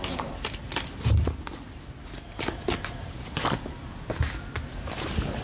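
A deck of round tarot cards being shuffled by hand: a string of irregular card clicks and slaps, with one heavier thump about a second in.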